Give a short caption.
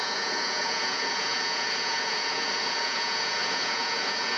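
Small boat's motor running steadily, a continuous mechanical drone with a constant whine over it.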